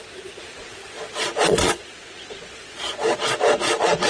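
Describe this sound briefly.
Hand pruning saw cutting through a log in quick back-and-forth strokes.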